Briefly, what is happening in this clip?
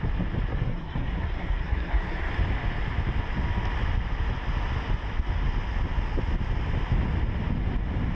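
Car engine pulling away and accelerating.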